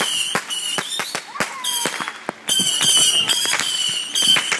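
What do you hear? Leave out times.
Fireworks going off: a rapid, irregular string of sharp bangs and pops throughout.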